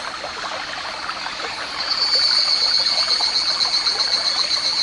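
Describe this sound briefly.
Higurashi evening cicadas (Tanna japonensis) calling over the steady babbling of a shallow forest stream.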